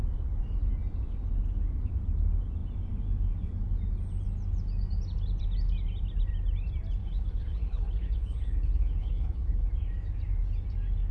near airport Köln Bonn, Nordschneise, runway - aircraft descending
northern runway, at the edge of Köln-Bonn airport, which is embedded into a beautiful heathland and forest area, with rich biodiverity. The area is in parts a result of the degradation by military training after WW2.
Military exercises with tanks and other vehicles led on the one hand to the fact that the expansion of the forest and bush area was counteracted, a quite useful measure in the nature conservation sense. On the other hand, the loss of valuable biotopes was often associated with this. The practice operation caused ecological damage and resulted in drainage and filling of wetlands. Large areas were used for the barracks. But the military restricted area also meant that nature could develop undisturbed in large parts of the heath. It was also not possible to build residential or commercial buildings on the heath areas.
(Sony PCM D50, DPA4060)
1 May 2019, 11:40